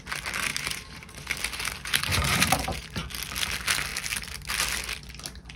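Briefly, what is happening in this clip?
Crisp waffle being torn and chewed, in scattered crunching clicks.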